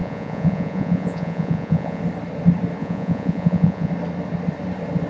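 Kittens playing with a feather wand toy on a hardwood floor: irregular soft thumps and taps from paws and toy, over a steady low hum.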